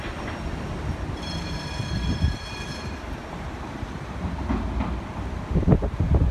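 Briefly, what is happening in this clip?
Sheffield Supertram Class 399 tram-train running along street track, a low rumble from its wheels on the rails.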